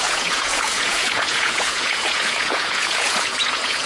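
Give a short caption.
A steady high insect whine.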